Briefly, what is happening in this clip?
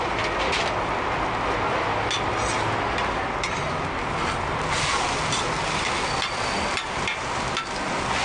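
Steel spatulas clicking and scraping on a flat-top griddle as an egg-and-vegetable toast patty is flipped and pressed.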